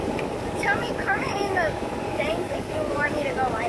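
Golf cart riding along with steady wind buffeting and rushing over the phone's microphone, and an indistinct voice over it.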